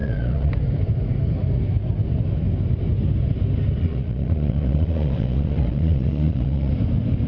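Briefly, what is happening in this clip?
Several motorcycles, Harley-Davidson V-twin cruisers among them, riding past slowly one after another, their engines making a steady, low, continuous sound.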